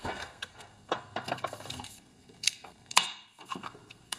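A tall kitchen door pulled open with handling knocks and clicks, then the sharp crack of an aluminium energy-drink can's ring-pull being popped open about three seconds in, followed by a few lighter clicks.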